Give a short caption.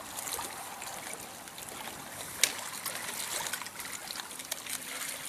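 Water trickling and lapping at a rocky riverbank, a steady hiss.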